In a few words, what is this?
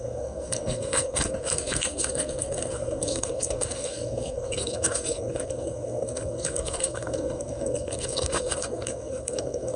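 slime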